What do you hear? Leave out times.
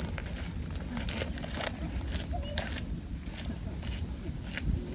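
Steady, high-pitched insect chorus that does not let up, over a low rustling haze and a few faint clicks.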